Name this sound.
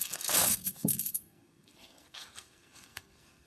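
coins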